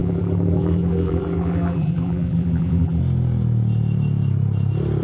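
Motorcycle engine heard on board. It revs up with rising pitch for about two seconds, drops back, then runs steadily at low speed in traffic.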